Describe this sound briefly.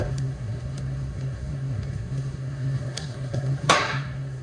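Metal clicks and clinks from a hand-held hydraulic brake-line flaring tool being worked and opened to release a freshly formed bubble flare, with a few louder clinks scattered through. A steady low hum runs underneath.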